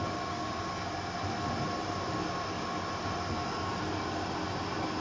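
Steady running noise of a moving passenger coach heard from inside, a rumble and hum with a faint steady whine, as the train rolls over a set of points.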